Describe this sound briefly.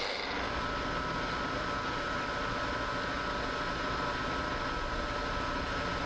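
Ex-Cell-O Model 602 vertical milling machine running: a steady motor hum with a constant whine from the spindle drive.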